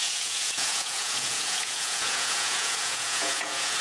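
Onion paste frying in hot oil with cumin seeds in a stainless steel pan: a steady sizzle as the wet paste hits the oil, with a few scrapes of a wooden spatula spreading it.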